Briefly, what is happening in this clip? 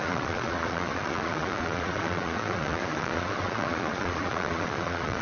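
Mountain creek rushing over boulders in white-water rapids.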